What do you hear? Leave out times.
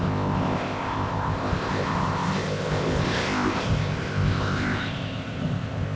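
A car passing close by on a city street.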